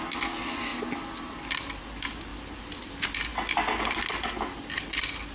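Small ball rolling and knocking inside a handheld plastic tilt-maze puzzle as it is tilted, giving a scattered run of light plastic clicks.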